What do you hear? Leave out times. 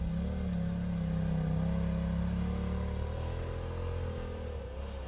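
Side-by-side UTV engines working under load while crawling up slickrock ledges. First comes a fairly steady run with slowly rising pitch.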